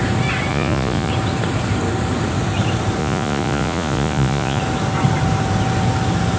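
Steady outdoor park ambience: an even hiss of background noise with a thin, steady tone running under it and a few faint bird chirps.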